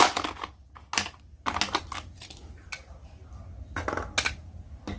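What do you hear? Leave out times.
Plastic toy food pieces being handled and taken apart over a wooden table, clicking and clattering. Several longer rasping bursts come as pieces are pulled apart or rubbed together.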